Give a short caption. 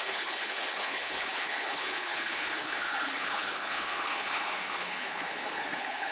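Bosch GTS1031 10-inch table saw running free with no cut.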